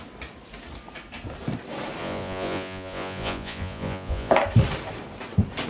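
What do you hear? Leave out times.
Scattered rustling, shuffling and small knocks from people moving and handling things in a room.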